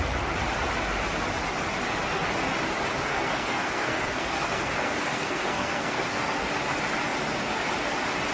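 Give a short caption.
Waterfall: a steady, even rush of falling water.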